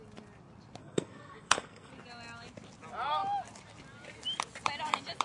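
Sharp smack about one and a half seconds in, then voices shouting and calling out a few times over an open-air background.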